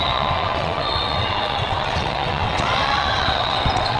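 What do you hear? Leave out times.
Echoing din of a volleyball tournament hall: volleyballs being struck and bouncing, with many sharp knocks over a constant murmur of voices from the surrounding courts.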